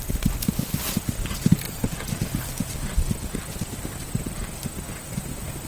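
A horse's hooves thudding on grass at a canter, the beats growing fainter as it moves away.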